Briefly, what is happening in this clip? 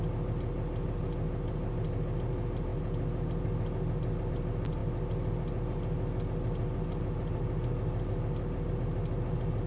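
Tractor engine running steadily while driving, heard from inside the cab.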